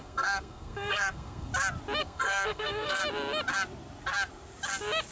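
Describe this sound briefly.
A flock of Canada geese honking and clucking: many short calls in quick succession, several overlapping at different pitches.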